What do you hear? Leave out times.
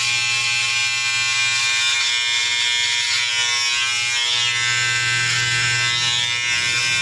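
Wahl Senior electric hair clipper buzzing steadily as it trims a beard, squaring off the line under the jaw. Its tone shifts a little now and then.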